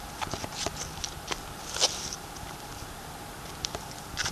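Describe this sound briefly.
Footsteps crunching on dry fallen leaves and stones: scattered soft crunches and clicks at an uneven pace.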